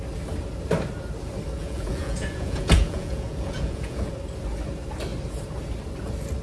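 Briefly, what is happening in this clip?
A hip adductor/abductor machine being adjusted: scattered clicks and knocks from its leg pads.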